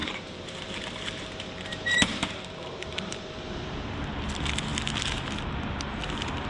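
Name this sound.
paper wrapper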